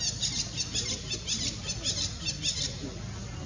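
Young long-tailed macaques squealing while they play-fight: a quick run of short, high squeaks, about four or five a second, that stops about two and a half seconds in.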